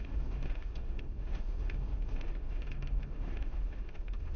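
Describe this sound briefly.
Land Rover Discovery engine working up a rocky climb.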